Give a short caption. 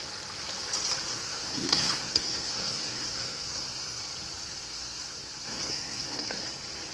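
Battered idli pieces sizzling steadily as they deep-fry in hot oil, fried to golden brown.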